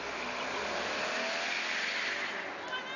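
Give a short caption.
A vehicle passing close by on a road.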